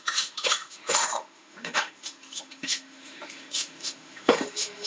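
Clinks and knocks of metal carriage-lamp parts being handled: the tail cup, its solder joints just melted with a torch, is worked off the lamp body and set down on a wooden bench. The loudest knock comes about four and a half seconds in and leaves a short metallic ring.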